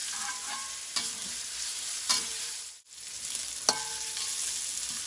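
Spice paste sizzling in hot oil in a metal wok while a metal spatula stirs and scrapes it, with a few ringing clinks of spatula on wok, the clearest about three and a half seconds in. The sizzle briefly drops out just past halfway.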